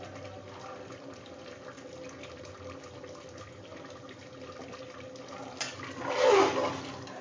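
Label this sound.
ladle stirring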